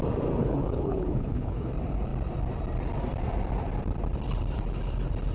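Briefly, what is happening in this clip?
Steady engine and road noise of a moving car heard from inside the cabin, with faint shifts in engine pitch.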